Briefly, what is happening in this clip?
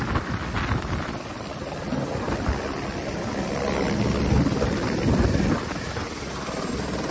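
A helicopter running close by on the snow: a steady, loud rotor beat with rushing rotor wash.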